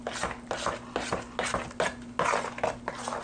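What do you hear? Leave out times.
Metal spoon stirring thick fritter batter of flour, milk and chopped conch in a plastic mixing bowl.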